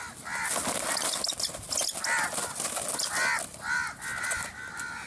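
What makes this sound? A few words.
bird calls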